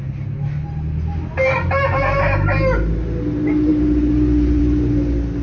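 A rooster crowing about one and a half seconds in, the crow trailing into a long held low note.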